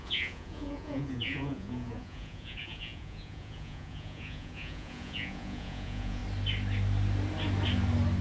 Birds singing, In the cave trail, Traffic Sound
Zoom H2n MS +XY
Liuqiu Township, Pingtung County, Taiwan, 1 November